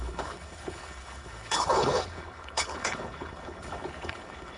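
Metal spatula stirring chunks of ash gourd and chicken in a steel wok, with a few sharp clacks of the spatula against the pan over a low frying sizzle.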